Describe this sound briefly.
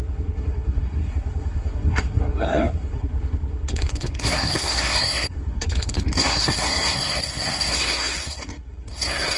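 Reefing line being hauled in through the blocks and deck organiser of a sailboat's single-line reefing system, pulling the mainsail down to a reef.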